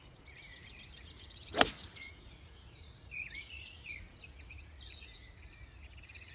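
A 7-iron striking a golf ball on a full swing: one sharp crack about one and a half seconds in, with birds chirping faintly throughout.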